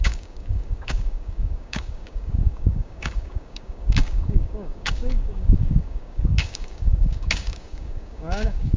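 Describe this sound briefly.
A wooden stick swung hard and beaten against brambles.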